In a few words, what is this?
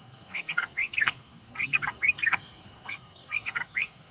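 songbird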